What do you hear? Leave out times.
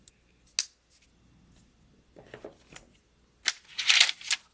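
White cardboard packaging box of an iPad mini 6 being handled.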